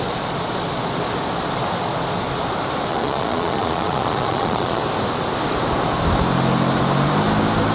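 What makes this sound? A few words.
motor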